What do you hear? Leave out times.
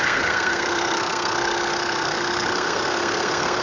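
Racing kart's engine running hard, heard up close from a camera mounted on the kart.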